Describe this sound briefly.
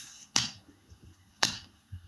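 Silicone pop-it fidget toy being pressed, its bubbles popping in a string of irregularly spaced pops.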